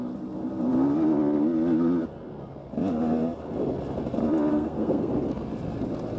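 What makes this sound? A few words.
dirt bike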